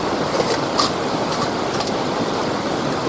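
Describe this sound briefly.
Steady rush of a nearby stream running under the whole scene.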